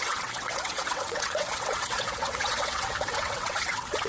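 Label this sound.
water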